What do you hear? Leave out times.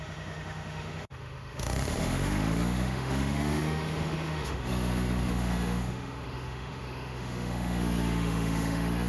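Mahindra B 275 DI tractor's diesel engine revving up and down over and over under load, as the tractor tries to drive itself out of being stuck in deep mud and water.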